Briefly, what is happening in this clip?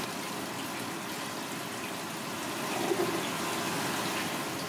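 Kitchen tap running into a stainless steel sink while blanched fish bones are rinsed clean by hand, with a few short knocks from the pot and sink.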